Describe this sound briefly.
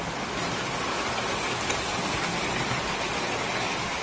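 Toy electric trains running on three-rail O gauge metal track: a steady rolling rumble and clatter of wheels on the rails.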